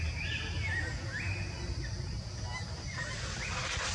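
Baby monkey giving a series of short, high calls that rise and then hold level. A steady high drone runs underneath, and there is a sharp knock with a brief rustle about four seconds in.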